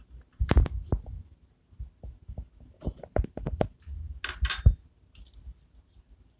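Dried fruit (raisins and sticky dates) dropping into a stainless-steel mixer-grinder jar: scattered soft thuds and clicks in a few clusters. The loudest come about half a second in and again around four and a half seconds in.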